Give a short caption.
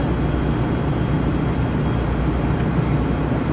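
Steady rumble of a vehicle engine idling.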